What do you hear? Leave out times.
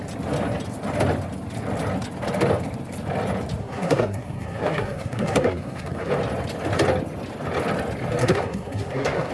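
New Holland 575 small square baler running empty off a tractor's PTO.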